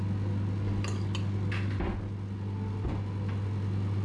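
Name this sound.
spoon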